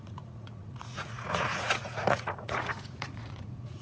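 Pages of a picture book being turned by hand: a few short, faint paper rustles and flicks in the middle.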